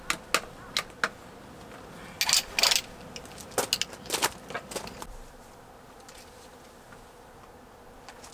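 Camping gear being handled: a quick run of sharp clicks and knocks, then louder rustling and scraping twice in the first half, another burst near the end, and a faint steady hum underneath.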